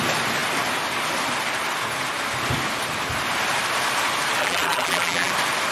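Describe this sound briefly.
Heavy rain falling steadily, with a few brief low thumps or rumbles.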